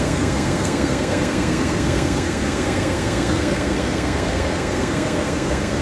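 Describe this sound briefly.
Rough sea surf breaking along a sandy beach: a steady, continuous wash of waves with a strong low rumble, swelling and easing only slightly, with no single wave crash standing out.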